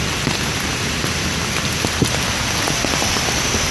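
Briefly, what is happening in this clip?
Steady rain falling, with a few sharp ticks now and then.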